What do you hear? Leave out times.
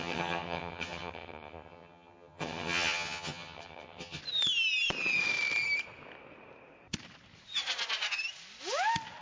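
Fireworks going off.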